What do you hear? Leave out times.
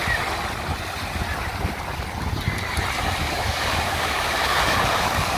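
Rough sea surf washing and breaking along the shore, with wind buffeting the microphone in a low, gusty rumble.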